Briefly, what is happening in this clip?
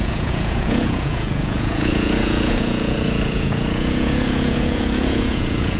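KTM 350 Six Days four-stroke single-cylinder dirt bike engine running under changing throttle, its pitch rising and falling again and again as the rider accelerates and eases off, heard from the rider's helmet.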